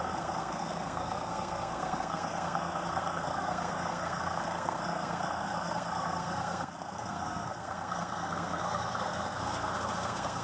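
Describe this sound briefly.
1996 Ford L8000 truck's diesel engine running steadily while it drives the hydraulics of the rotator grapple crane working its boom and clamshell bucket.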